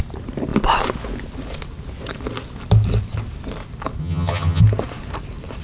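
Close-miked eating: food being bitten and chewed with crisp crunches and small wet mouth clicks, the loudest crunch about half a second in, and two dull low thumps near two and a half and four and a half seconds in.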